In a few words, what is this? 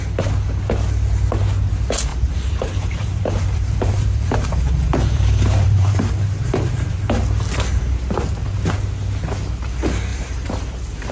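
footsteps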